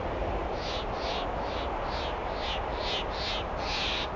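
A bird calling a quick series of short, high notes, about three a second, the later ones drawn out longer, over a steady hiss of mountain wind.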